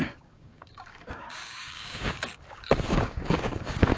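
Fishing reel being cranked against a hooked fish on a bent slow-jigging rod: clicking and knocking of the reel's mechanism, thickest in the last second or so, with a rushing noise a little before the middle.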